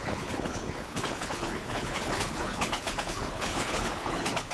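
Narrow-gauge excursion train's open passenger car rolling along the track: a steady rumble with the wheels clicking over the rail joints.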